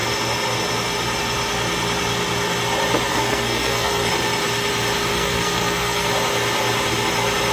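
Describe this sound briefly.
Bingsu ice-shaving machine running steadily, shaving a rotating block of ice into fine flakes: a steady motor hum under an even hiss.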